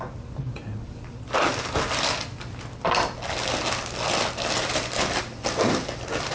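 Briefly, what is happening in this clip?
Plastic packaging crinkling and tearing as it is cut and pulled open.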